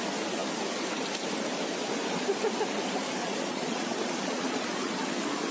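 Rushing water of a shallow mountain stream pouring over rocks and a small cascade: a steady, even rush.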